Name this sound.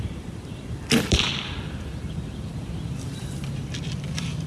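bow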